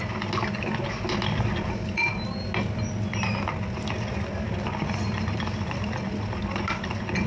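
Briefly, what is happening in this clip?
Chopsticks beating raw eggs and a milky liquid in a ceramic bowl: soft, quick taps and clicks against the bowl and the slosh of the batter.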